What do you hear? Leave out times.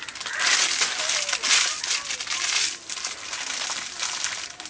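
A foil-lined plastic packet being torn open and crinkled by hand.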